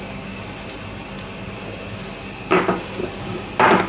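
Yeast pancake batter frying in hot fat in a pan, a steady soft sizzle. Two brief knocks come through it, about two thirds of the way in and a louder one just before the end.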